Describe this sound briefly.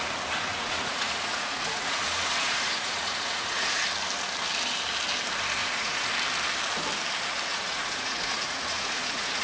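Marinated chicken thighs sizzling in hot oil in a frying pan, a steady hiss, with a few light scrapes and knocks of a wooden spatula turning the pieces.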